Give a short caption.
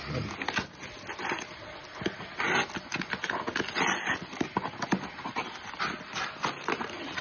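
Hands cutting and tearing open a parcel's packaging by hand.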